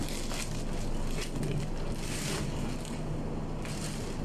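Plastic bag crinkling and rustling as it is peeled off a block of ground meat on a stainless steel tray, over a steady low hum.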